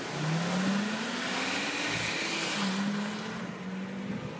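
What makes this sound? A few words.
car engine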